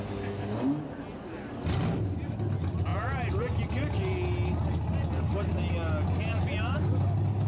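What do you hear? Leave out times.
Harley-Davidson KR flathead V-twin race engine running steadily at idle.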